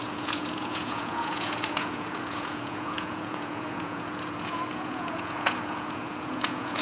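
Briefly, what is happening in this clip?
Plastic courier mailer and clear plastic wrapping crinkling and rustling in the hands, with scattered sharp crackles.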